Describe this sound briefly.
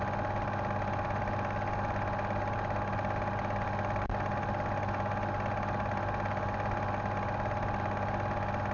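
Film projector running with a steady mechanical whir and clatter.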